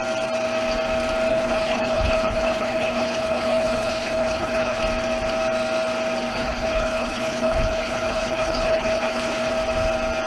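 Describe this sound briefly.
BD 812 bench lathe running steadily with a motor and gear whine as it turns a brake rotor hub.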